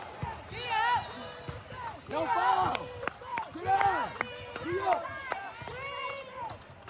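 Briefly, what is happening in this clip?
Basketballs bouncing on a hardwood gym floor.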